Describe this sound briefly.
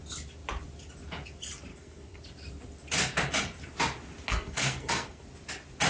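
A dog gnawing a hard rubber chew toy.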